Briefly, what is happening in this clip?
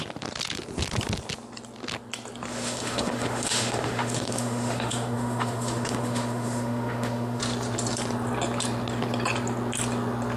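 A person biting into and chewing hard pieces of smoked Liberian clay.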